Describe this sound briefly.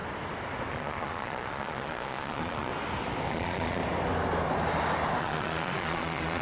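Road traffic noise: a continuous rush of passing vehicles that swells and fades several times.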